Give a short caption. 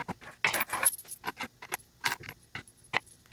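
Light, irregular clicks and clinks of steel washers, wing nuts and small wooden blocks being handled and fitted onto the threaded rods of a bowl press.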